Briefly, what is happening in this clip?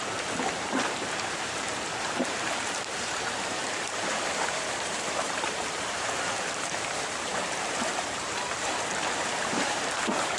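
Steady hiss of rain falling, dotted with scattered ticks of individual drops.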